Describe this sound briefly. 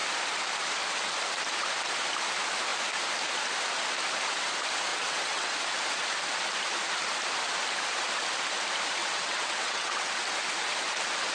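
Steady rain falling, an even hiss of many small drops that holds constant without let-up.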